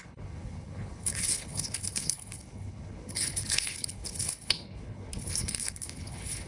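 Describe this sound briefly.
Jelly slime being squeezed and pressed by hand, giving off irregular crackling and popping clicks with a few louder crunchy snaps.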